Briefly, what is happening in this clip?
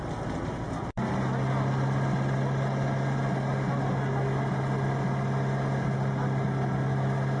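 A fire truck's engine running at a steady, unchanging pitch, with voices in the background.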